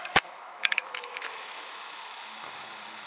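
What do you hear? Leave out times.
Sounds of a futsal match in a sports hall: voices shouting.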